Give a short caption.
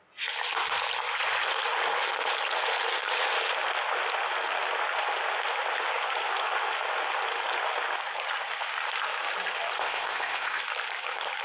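Chana-dal and banana-flower vada patties deep-frying in hot oil.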